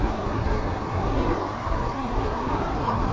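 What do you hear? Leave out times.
Yamaha Fazer 250 single-cylinder motorcycle cruising steadily at highway speed, its engine note mixed with a constant rush of wind over the microphone.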